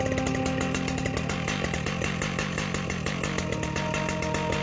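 Stihl MS881 two-stroke chainsaw running under load in a chainsaw mill, its ripping chain cutting a slab lengthwise through an ash log.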